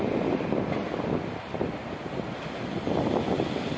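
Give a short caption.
A Chikuho Electric Railroad 3000-series articulated tram approaches and passes close by on the track.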